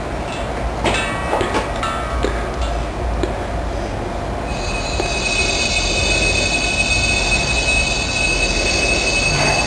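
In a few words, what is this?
compressed air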